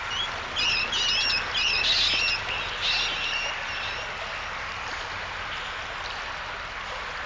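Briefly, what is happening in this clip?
Steady running water.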